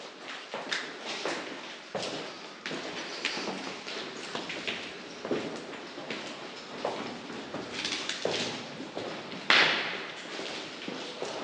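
Footsteps and scuffs over a debris-strewn floor, with faint voices in the background and one louder sharp knock about nine seconds in.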